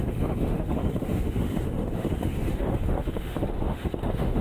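Wind buffeting the phone's microphone: a loud, irregular low rumble.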